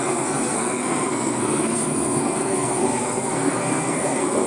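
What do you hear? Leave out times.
Hand-held gas blowtorch burning with a steady rushing hiss as its flame is played over hooved animal legs to singe them.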